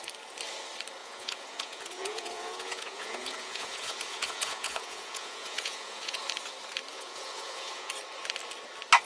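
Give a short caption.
Scattered sharp clicks and knocks of hand work, tools and materials being handled while fiberglass tape is laid over a plywood seam and wetted out with epoxy by roller, over a steady hiss.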